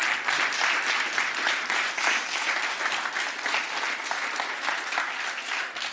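Audience applauding: a full round of many people clapping that starts abruptly and holds steady.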